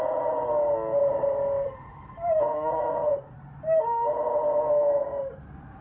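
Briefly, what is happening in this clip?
Dog, a Rhodesian Ridgeback, hound and Rottweiler cross, howling in a series of long howls with short breaks between them, the last few shorter and wavering in pitch. The howling is set off by a passing fire engine.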